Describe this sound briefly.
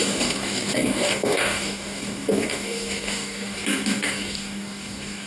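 Soft rustling, clicks and light knocks of a motorcycle wiring harness and its plastic connectors being handled and routed along the frame, over a faint steady hum. A few louder knocks stand out.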